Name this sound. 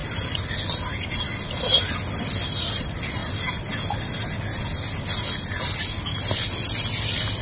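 rooster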